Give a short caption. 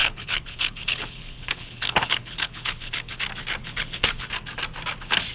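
Scissors cutting through blue construction paper in a steady run of quick, short snips.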